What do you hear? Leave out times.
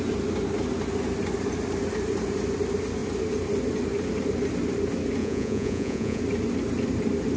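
Tractor-powered wheat thresher running steadily at working speed while threshing, its drive and threshing drum making a loud, even mechanical din with a low rhythmic pulsing.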